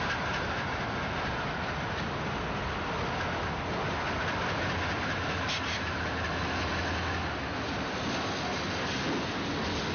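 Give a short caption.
Diesel locomotive engine running with a low steady hum as the locomotive rolls slowly past, over the rolling clatter of a freight train's cars going by on the next track. Now and then a wheel clicks sharply over a rail joint.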